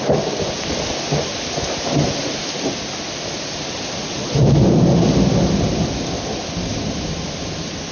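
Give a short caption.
Heavy rain falling steadily, with thunder.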